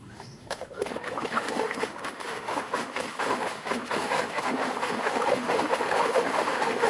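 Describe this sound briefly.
Water splashing and sloshing in a plastic basin as a hand scrubs a muddy toy car under the surface.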